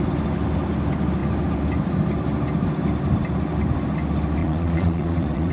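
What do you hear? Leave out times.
Gleaner combine's engine running steadily at idle, a dense unchanging mechanical hum.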